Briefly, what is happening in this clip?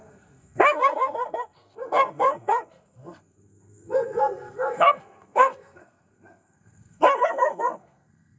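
A dog barking aggressively in repeated bursts of barks with short pauses between them.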